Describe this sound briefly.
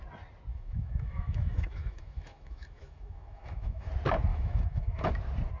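Pieces of split firewood knocking and clattering as they are set down one by one on a stack, with scattered sharp wooden knocks.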